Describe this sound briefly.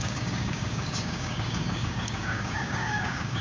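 Birds chirping in short repeated notes in the background, with a few sharp crunches of raw bitter gourd being chewed.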